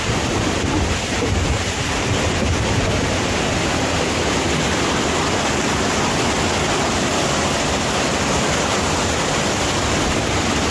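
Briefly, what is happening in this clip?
Loud, steady rushing of whitewater river rapids tumbling over rocks.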